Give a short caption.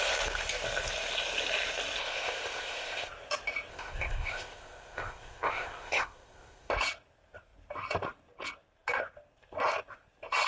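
Chopped onion and garlic sizzling in hot mustard oil in a steel pressure cooker.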